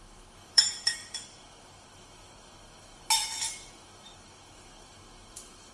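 A steel spoon clinking against bowls as black salt is spooned out: three quick clinks about a second in, a louder ringing run of clinks a little after three seconds, and a faint one near the end.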